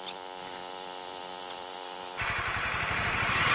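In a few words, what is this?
motorcycle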